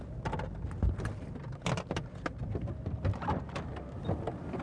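Scattered faint clicks and knocks, the loudest about two seconds in, over a low vehicle rumble picked up by a police car's dash camera.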